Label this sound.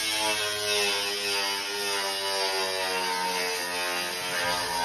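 angle grinder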